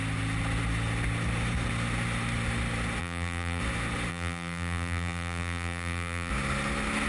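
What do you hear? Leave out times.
Motorcycle engine running under way on a wet road, mixed with wind rush and tyre hiss; the engine note drops and rises several times with throttle and gear changes.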